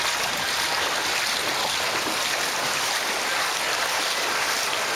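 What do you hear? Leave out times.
Steady rush of shallow ocean surf and water splashing as dogs run through the waves.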